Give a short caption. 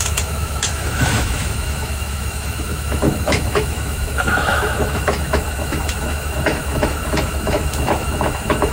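Scattered light clicks and taps of a plastic grab handle and its fittings being handled and pressed up against a van's headliner, over a steady low hum.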